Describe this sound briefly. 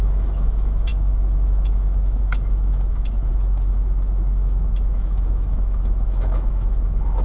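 Inside the cab of a MAN TGA truck driving on a wet road: a steady low engine drone with tyre and road noise. Scattered light clicks and knocks come and go throughout.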